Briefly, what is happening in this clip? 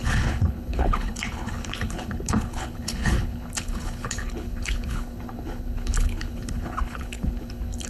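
Close-miked crunching and chewing of tortilla chips (nachos), with crisp crackles throughout.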